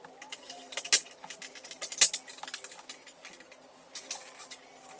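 Plastic lower front panel of a Jaguar S-Type being pulled free by hand from where it is stuck into the bottom of the radiator: a run of clicks and light plastic knocks, the sharpest a little after one second and just after two seconds in.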